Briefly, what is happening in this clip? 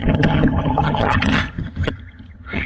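Water rushing and gurgling around an underwater camera as a spearfisher swims and dives.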